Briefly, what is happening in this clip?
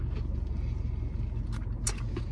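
Steady low hum of a parked car's idling engine.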